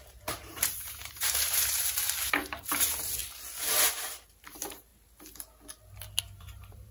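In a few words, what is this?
paper packaging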